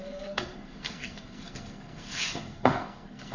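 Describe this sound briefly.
A string of irregular knocks and clatters of metal parts being handled and fitted during snow blower assembly.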